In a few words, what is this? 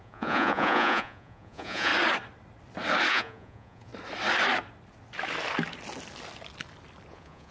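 brush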